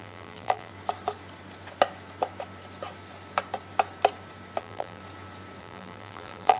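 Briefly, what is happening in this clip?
Light, irregular clicks and taps of a pastry brush against a metal loaf tin as the tin is greased, over a faint steady low hum.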